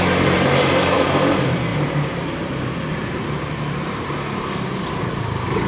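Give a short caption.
Street traffic: motor vehicles passing by.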